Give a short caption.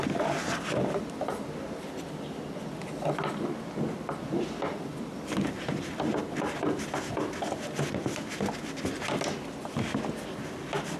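Metal parts of a Pfaff 1245 industrial sewing machine's hook drive being handled and shifted by hand.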